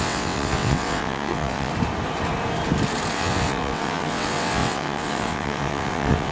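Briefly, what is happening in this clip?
A herd of wildebeest crossing a river: a steady rush of splashing water and hooves, with scattered low thuds.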